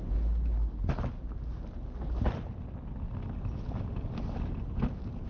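A hard-shell suitcase being wheeled and handled: a steady low rumble with a few sharp knocks as it bumps along.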